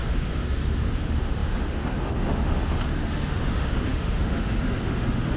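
Downtown street traffic: cars passing on rain-wet pavement, a steady low rumble with an even hiss of tyres over it.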